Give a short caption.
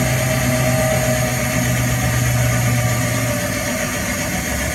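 Primus P6 commercial front-loading washing machine running a 95 °C boil wash, with a steady low motor hum.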